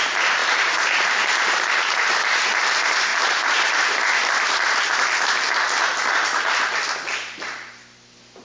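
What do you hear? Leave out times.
Audience applauding.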